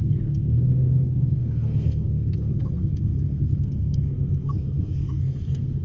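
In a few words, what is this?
car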